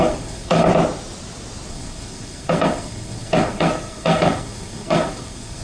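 Wooden beam creaking faintly, as if heard from a distance: about eight short, separate creaks, some coming in quick pairs, each fading away quickly.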